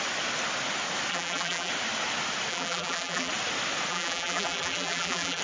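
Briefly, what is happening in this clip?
Water rushing over rocks and pouring over a small waterfall in a steady rush.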